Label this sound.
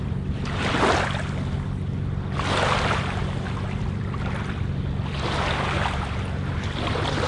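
lake water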